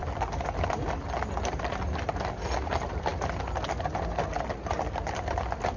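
Shod hooves of a team of harness horses clip-clopping on a tarmac road as they draw a gun carriage, many hoofbeats overlapping into a dense, uneven clatter over a steady low rumble.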